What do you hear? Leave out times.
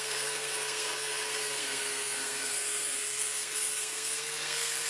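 SKIL angle grinder grinding down welds on a patched sheet-steel tailgate.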